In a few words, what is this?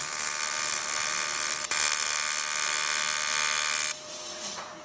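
welding arc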